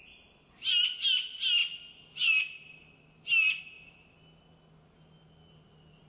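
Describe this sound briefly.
Vogelkop superb bird-of-paradise calling.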